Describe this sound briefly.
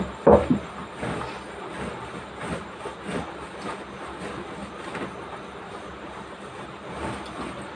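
Handling noise from a clothes iron being worked over fabric: mostly quiet.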